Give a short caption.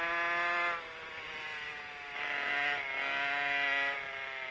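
Pair of McCulloch 5.3 ci two-stroke converted chainsaw engines on a vintage racing kart, under race throttle. The pitch climbs steadily along each straight and falls away when the throttle is lifted for corners, with several short cuts in between.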